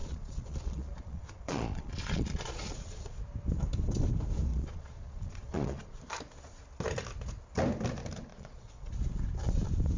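Cardboard banana boxes being pulled out of a car's boot and set down, with three sharp knocks and scuffing and rustling of cardboard in between.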